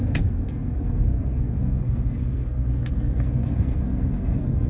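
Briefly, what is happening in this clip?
Steady low engine and road rumble heard from inside a moving vehicle's cabin.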